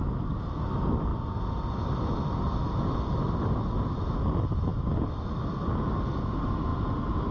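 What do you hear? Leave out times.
Sur Ron Light Bee X electric dirt bike under way.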